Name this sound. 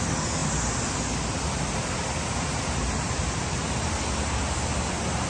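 background noise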